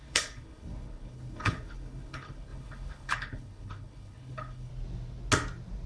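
Screwdriver clicking against a screw and the metal and plastic of a clothes iron's handle as it is screwed back together, a few sharp ticks spaced a second or two apart. A low steady hum runs underneath.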